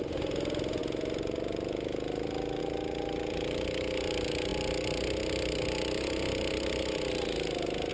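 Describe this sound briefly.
Go-kart engine running hard.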